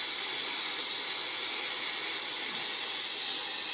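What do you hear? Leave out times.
Brazing torch flame hissing steadily as it heats a brazed copper refrigerant joint to sweat it apart.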